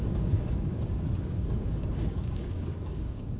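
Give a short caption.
Steady low rumble of highway driving in strong wind, with wind and road noise as heard from a following vehicle, and a regular light ticking throughout.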